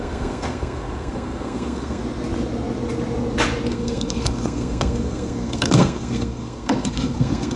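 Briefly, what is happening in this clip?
Battery charger clamps being unclipped from a car battery and handled: a few sharp metal-and-plastic clacks.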